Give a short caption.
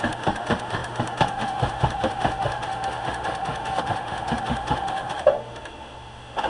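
Domestic sewing machine with a walking foot stitching slowly through thick layers of kitchen towel and scarf fabric: even needle strokes over the motor's hum, the machine struggling a little with the bulk.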